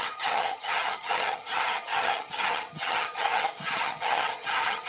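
Hand saw cutting through wood in quick, even back-and-forth strokes, about three a second.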